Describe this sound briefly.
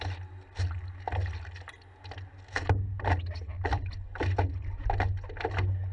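Water splashing and slapping against the nose of a stand-up paddleboard as it is paddled, heard close up with a heavy low rumble and many sharp splashes and knocks.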